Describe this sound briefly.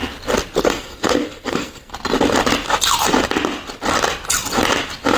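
Crushed ice being bitten and crunched between the teeth: a close, continuous run of sharp, brittle crunches.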